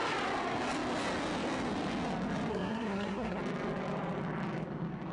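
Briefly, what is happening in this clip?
F-15 jet fighter's twin engines, a loud, steady jet noise whose pitch slowly falls as the aircraft climbs away.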